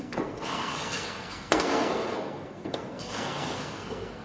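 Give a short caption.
Irregular knocks, taps and scraping as parts are worked by hand into the metal side guide rail of a PVC high-speed roller door.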